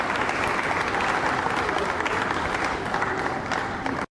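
Audience applauding, a dense patter of many hands that eases slightly and then cuts off abruptly near the end.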